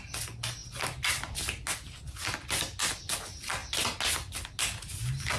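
Tarot cards being shuffled and handled by hand: a run of soft, irregular card snaps and flicks, several a second.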